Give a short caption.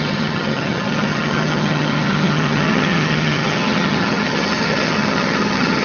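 Tractor-pulling tractor's engine running loud and hard.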